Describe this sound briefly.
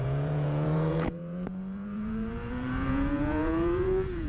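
Sport motorcycle engine accelerating.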